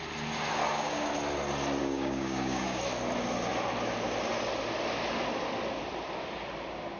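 Transall C-160's twin Rolls-Royce Tyne turboprops at take-off power as it lifts off and passes close by. The propeller drone drops in pitch as the plane goes past, leaving a steady roar that eases near the end as it climbs away.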